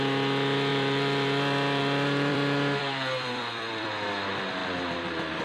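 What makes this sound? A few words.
motorcycle engine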